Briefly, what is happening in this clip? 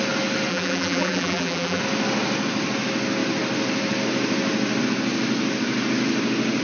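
Industrial laundry machinery around a Milnor continuous batch washer running: a continuous loud mechanical din.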